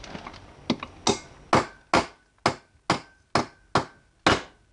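Small wooden-handled hammer tapping a metal tube to drive the main jet out of a Zenith-Stromberg 175CD2SE carburettor body. About eleven evenly paced taps, roughly two a second, starting about a second in, some with a short metallic ring. The jet is not seized and is moving out freely.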